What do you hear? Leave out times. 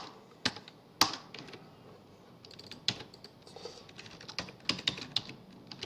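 Typing on a computer keyboard: irregular runs of key clicks with short pauses between them.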